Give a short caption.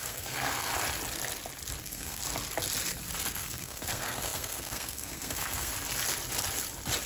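A hand in a plastic glove tossing a noodle chatpate salad in a plastic bowl.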